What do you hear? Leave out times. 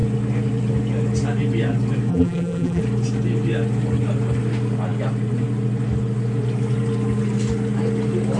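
A steady low hum of a small motor running without change.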